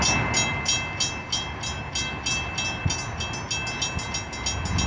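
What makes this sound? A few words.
train horn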